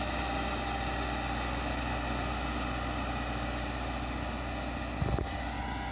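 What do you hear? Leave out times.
Farm tractor's diesel engine running steadily under load as it pulls a ridging implement through tilled soil.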